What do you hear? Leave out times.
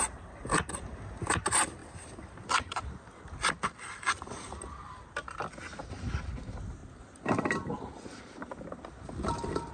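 Crinkle-cut knife chopping raw potatoes on a wooden cutting board, with sharp, irregular knocks of the blade on the board. Softer scraping comes later, as the cut pieces are pushed across the board.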